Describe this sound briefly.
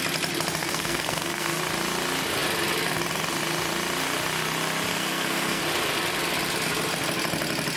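Vintage Briggs & Stratton single-cylinder lawn-mower engine on a homemade motorized tricycle, idling steadily.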